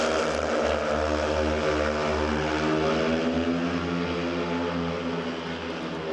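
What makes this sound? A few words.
speedway motorcycle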